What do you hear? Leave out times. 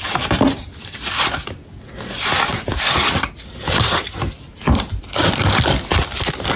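A card-pack wrapper being torn open and crinkled, along with trading cards sliding against each other as they are thumbed through: a string of short, faint rustles and crackles.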